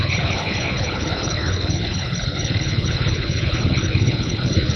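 Low engine rumble with a fast, even pulse, growing louder near the end, over steady insect chirping.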